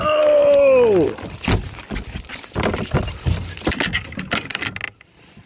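A brief whine that slides down in pitch over about a second. It is followed by scattered clicks, knocks and rattles of a landing net and gear handled against a fishing kayak while netting a hooked fish. These die away near the end.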